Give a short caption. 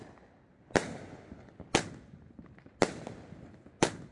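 Shogun Fireworks Crown Jewels 500-gram firework cake firing a long volley of shots.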